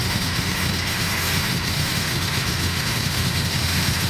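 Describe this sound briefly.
Predator generator engine running steadily under load on wood gas.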